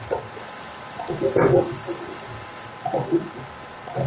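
A few faint computer mouse clicks, spaced about a second apart, the loudest about one and a half seconds in.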